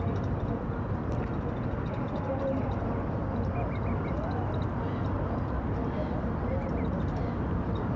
night sounds in boat marina, Helsinki
recorded during the emporal soundings workshop